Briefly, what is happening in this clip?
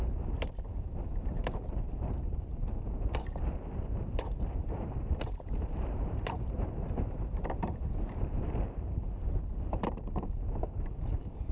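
Strong wind buffeting the microphone over choppy sea.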